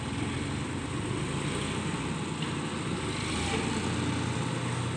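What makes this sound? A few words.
tractor engine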